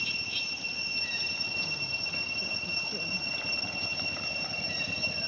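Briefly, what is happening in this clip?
Outdoor ambience: a steady high-pitched whine.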